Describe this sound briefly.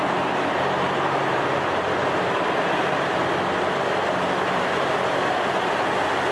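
KiHa 183-series diesel limited-express train moving along a station platform. Its diesel engines run and its wheels roll on the rails with a steady, continuous noise.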